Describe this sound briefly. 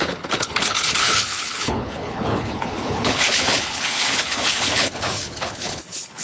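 Nut-making machinery clanking rapidly and rhythmically, metal striking metal as a press forms hex nuts from steel rod.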